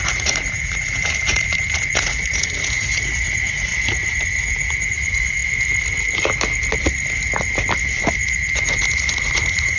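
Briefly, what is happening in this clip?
Dry straw bedding rustling and crackling in scattered short clicks as a Eurasian otter pup moves through it, over a steady high-pitched whine.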